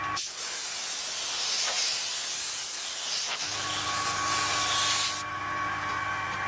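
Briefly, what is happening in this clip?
Airbrush spraying paint.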